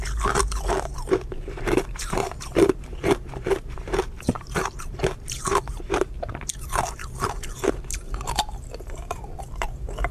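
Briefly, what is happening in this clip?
Hard ice cubes bitten and crunched between the teeth, close-miked on a clip-on lapel microphone.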